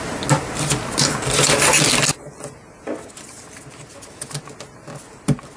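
Cardboard jigsaw puzzle pieces clicking and tapping against each other and the paper-covered tabletop as they are handled and fitted together, stopping abruptly about two seconds in; one more faint click near the end.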